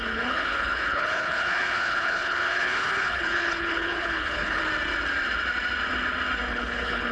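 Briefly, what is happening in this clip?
Compact speedcar's engine heard onboard, running hard around a dirt oval, its pitch rising and dipping as the throttle comes off and back on through the turns.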